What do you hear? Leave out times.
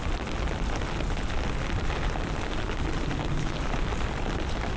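Steady rain falling on wet paving and road: a dense patter of drops over a low, uneven rumble.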